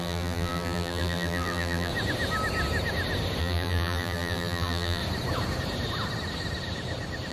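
Outdoor forest ambience with birdsong: a rapid trill of quickly repeated high notes over a steady hiss, with a few short whistled notes early on and several short upswept calls in the middle.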